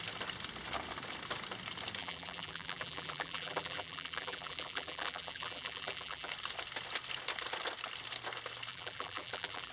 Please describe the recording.
rain in gutter large drops splat
recorded with Sony PCM-D50, Tascam DAP1 DAT with AT835 stereo mic, or Zoom H2